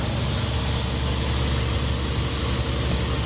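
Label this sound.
diesel engine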